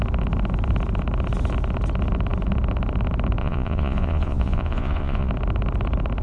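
Car engine running steadily, an even hum heard inside the car's cabin.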